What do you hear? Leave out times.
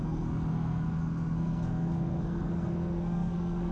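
BMW 318ti Cup race car's four-cylinder engine running hard at high revs, its note holding steady and creeping up in pitch.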